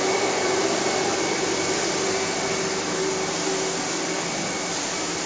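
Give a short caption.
Carpet-cleaning extraction machine running steadily, its vacuum drawing through the hose and wand, with a steady whine in the noise.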